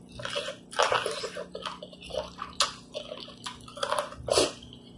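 Close-up chewing and biting on cooked chicken feet, with irregular crunches. There is a sharper crunch about three seconds in and another near the end.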